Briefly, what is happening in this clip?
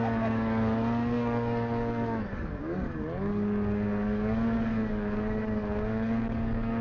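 Snowmobile engine running steadily at speed, heard from the rider's seat.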